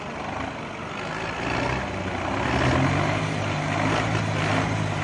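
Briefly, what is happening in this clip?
Farm tractor engines working hard under load as two tractors pull against each other in a tractor tug-of-war.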